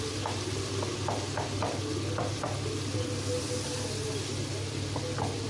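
Chopped tomatoes sizzling in oil in a nonstick wok while a wooden spatula stirs them, with sharp taps of the spatula against the pan, several in the first three seconds and again near the end.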